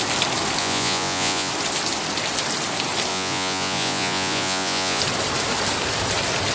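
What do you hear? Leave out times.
Heavy tropical rain pouring steadily onto pavement, a dense, even hiss of splashing drops.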